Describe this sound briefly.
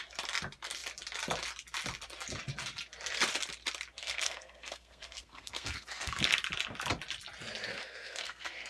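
Foil pouch of Model Magic clay crinkling and crackling irregularly as it is twisted and pulled by hand in an effort to tear it open.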